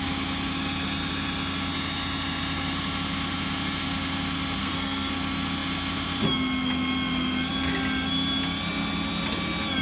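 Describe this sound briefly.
Ford 6.7 L Power Stroke diesel running steadily with the PTO engaged, driving the hydraulic pump of the truck's IMT service crane, with a whine that shifts as the crane functions are worked.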